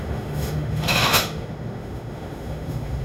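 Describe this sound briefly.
Kitchen utensils and dishes clinking and knocking.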